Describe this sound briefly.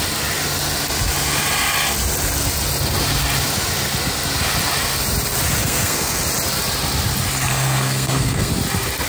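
Water hissing steadily from a garden hose spray nozzle as it rinses a motorcycle, with spatter off the bodywork.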